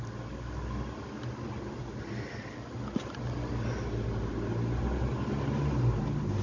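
Low steady mechanical hum and rumble, getting louder over the last few seconds, with one faint click about three seconds in.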